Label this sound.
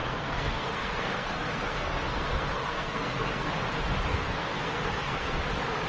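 running water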